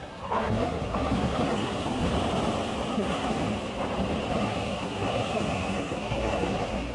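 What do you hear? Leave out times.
A JR East E235 series Yokosuka Line electric train pulls into the platform.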